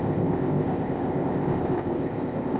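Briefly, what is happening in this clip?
Ffestiniog Railway's narrow-gauge gravity train freewheeling downhill, heard from an open wagon.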